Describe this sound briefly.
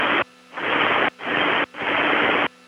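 Bursts of radio static from the Soyuz air-to-ground communications link.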